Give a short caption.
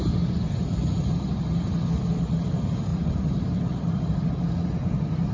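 Fire engine's engine running steadily, a constant low drone under an even rushing hiss.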